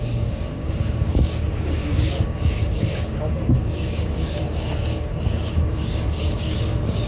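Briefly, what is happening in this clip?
Golok (machete) blade scraping and rasping as it slices lengthwise along a fresh tuna on a wooden chopping block. A few sharp knocks come from the blade or fish against the block.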